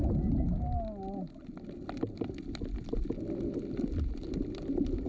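Underwater sound picked up by a submerged camera over a coral reef: a steady low rumble of moving water with many scattered sharp clicks, and a short wavering tone about a second in.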